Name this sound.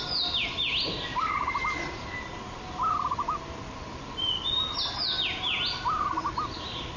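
dove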